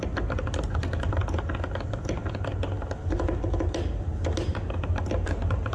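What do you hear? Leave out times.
Continuous fast typing on an NJ68 mechanical keyboard with Gateron Yellow Milky linear switches on 67 g springs and OSA-profile keycaps: a dense, unbroken stream of keystroke clacks.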